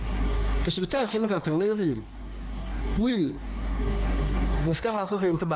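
A man speaking in short, spaced phrases into a microphone, over a steady low rumble and hum that swells up in each pause and drops back when he speaks.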